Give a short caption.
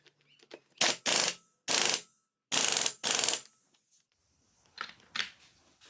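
Clutch-fitting tool being worked by hand to press the clutch plate onto the shaft of a Hero HF Deluxe engine.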